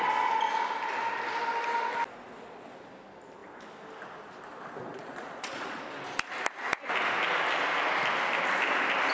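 Table tennis ball clicking sharply off bat and table, about five quick hits in under a second around six seconds in. Before and after, a loud, even din from the hall, which starts and stops abruptly.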